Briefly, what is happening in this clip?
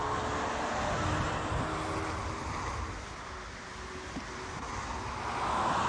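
Road traffic heard through wind rumbling on the microphone.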